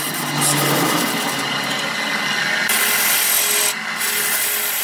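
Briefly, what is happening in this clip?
A turning tool cutting into a spinning wooden vase form on a wood lathe: a continuous rasping scrape of steel on wood, with many small clicks and a steady whine from the running lathe underneath.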